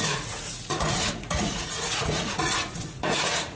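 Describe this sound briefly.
Two metal spatulas chopping and scraping popcorn into cream base on a steel rolled-ice-cream cold plate: quick, irregular taps and scrapes of metal on metal.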